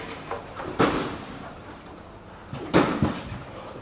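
Two sharp knocks, about a second in and again near three seconds, with a short echo as in a large hall, over faint background noise.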